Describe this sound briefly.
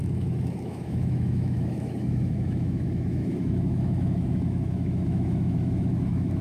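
Twin carbureted inboard engines of a racing boat idling steadily through open through-transom exhausts that spit cooling water.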